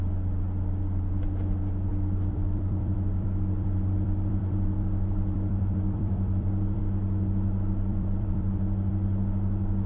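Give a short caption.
Chevrolet V8 engine droning at a steady cruise, a loud low hum with road noise under it.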